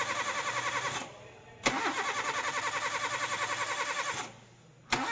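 Toyota Avanza's starter motor cranking the engine in repeated tries: steady rhythmic chugging that stops about half a second in, runs again for about two and a half seconds, and starts once more near the end, the engine never catching. The EFI fuse has been pulled, cutting power to the ECU, so the engine cannot fire.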